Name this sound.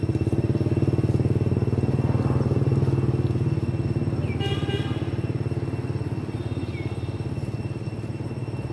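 motorcycle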